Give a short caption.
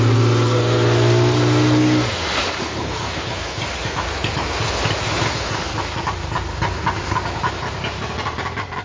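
40 hp outboard motor on a fibreglass boat running with a low rumble.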